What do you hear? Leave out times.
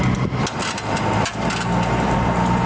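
Steady drone of running machinery on a military jet flight line, a low hum with faint whines above it, that changes abruptly several times as shots cut, with scattered clicks and knocks of flight gear and equipment being handled.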